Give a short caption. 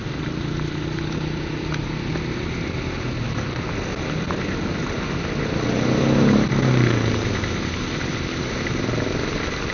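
Motorcycle running on a ride through heavy rain: a steady hiss of rain and wet road noise with the bike's engine underneath.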